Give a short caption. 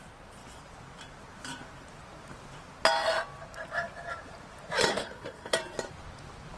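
Metal camping pots clinking and clanking as they are hung on a wooden pothanger over a campfire: scattered knocks, some with a short metallic ring.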